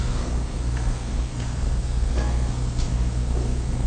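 A pause in speech: a steady low hum and hiss, with about five faint, irregular clicks.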